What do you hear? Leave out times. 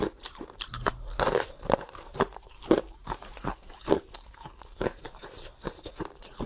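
Close-miked crunching of ice being bitten and chewed in the mouth, many sharp crunches in quick succession.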